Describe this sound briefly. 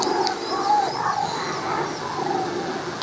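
A large flock of common cranes calling as it circles overhead: a faint, continuous chorus of many overlapping calls. Short, high chirps of small birds come through now and then.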